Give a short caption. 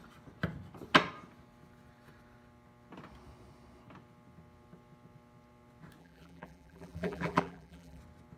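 A wooden half-hull model being handled in a bench vise: scattered knocks and clicks of wood against the vise and bench.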